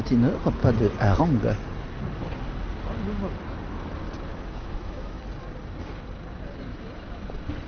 Salengro - Marietton, Lyon, France - Place de paris
Market in Place de Paris